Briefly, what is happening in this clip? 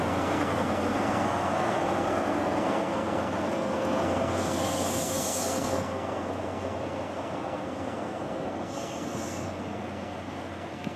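An HST's Class 43 diesel power car passes slowly.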